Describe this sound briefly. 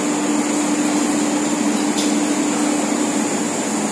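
Steady running hum of a big bag filling line's roller conveyors and pallet-handling machinery.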